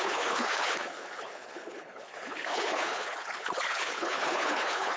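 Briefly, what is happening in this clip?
Sea waves breaking and washing in.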